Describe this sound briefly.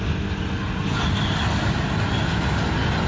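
Heavy diesel truck engine running steadily.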